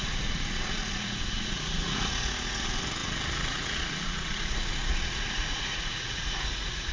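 Car engines running at low speed close by, a steady low rumble as vehicles ease past.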